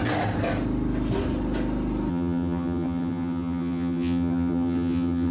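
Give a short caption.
A steady machine hum runs throughout.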